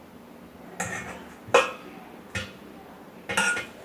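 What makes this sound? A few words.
spoon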